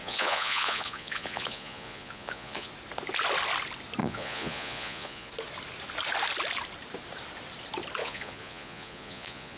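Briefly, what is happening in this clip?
Water splashing and sloshing beside a kayak in separate bursts as a hooked bass is fought and brought to the surface.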